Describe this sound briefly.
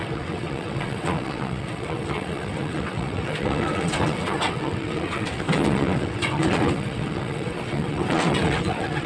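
Pigeons being handled in a wire loft cage.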